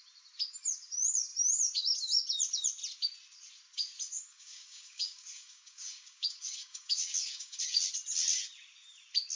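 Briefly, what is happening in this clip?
Songbirds calling and singing.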